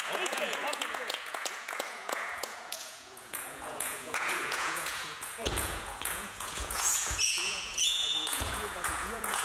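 Table tennis balls clicking against tables and bats in a sports hall, scattered sharp clicks over a bed of indistinct voices. A few short high squeaks come about six and a half to seven and a half seconds in.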